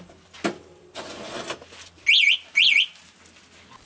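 A bird gives two short, loud chirps about half a second apart, each sweeping up, down and up again in pitch. They are preceded by a couple of knocks and a brief rustle from sacks of corn being loaded into a car's rear hatch.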